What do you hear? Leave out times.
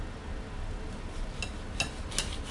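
Kitchen knife clinking against a glass plate while lemon quarters are sliced into eighths.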